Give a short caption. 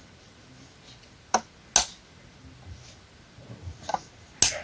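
Switch of a portable T5 4 W fluorescent tube lamp clicking as it is pressed.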